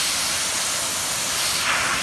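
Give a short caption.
Compressed air blasting out of an opened drain valve on a truck air-brake tank.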